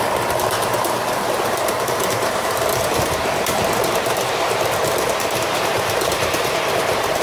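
HO scale model train running along the track: a steady whir with many small, irregular clicks of the wheels over the rail joints.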